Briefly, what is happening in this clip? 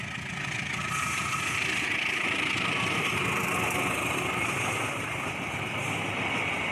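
Freight train of ballast hopper wagons hauled by a CC 203 diesel-electric locomotive passing close by.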